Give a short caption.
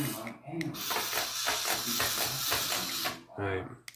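Hexbug Spider remote-control toy's small electric motor whirring as it walks across a wooden tabletop.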